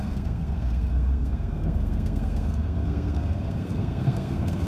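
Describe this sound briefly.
Route bus heard from inside the passenger cabin.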